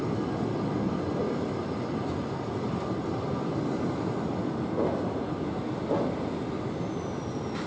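Passenger coaches of an arriving train rolling past along the platform: a steady rumble of wheels on rail, with a few light knocks in the second half.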